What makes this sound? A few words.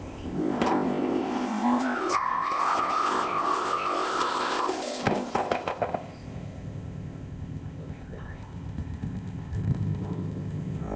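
race car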